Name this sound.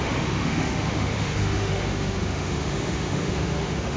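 tractor engine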